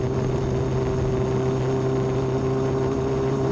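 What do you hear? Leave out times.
Micro sprint car's Yamaha R6 inline-four motorcycle engine at racing speed, heard from onboard, holding a fairly steady high pitch through the turns.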